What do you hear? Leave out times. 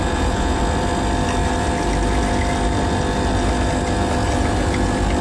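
De'Longhi Dedica espresso machine's vibratory pump buzzing while pulling a single espresso shot.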